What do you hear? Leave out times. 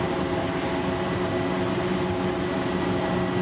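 Light rail car running along the track, heard from inside the car: a steady rumble of wheels on rail with the electric drive's layered whine.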